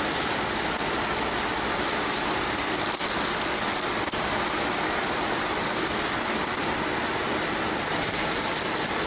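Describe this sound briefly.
Plastic-gloved hands peeling boiled shellfish: faint crackling and sticky handling sounds with a few sharper clicks of shell.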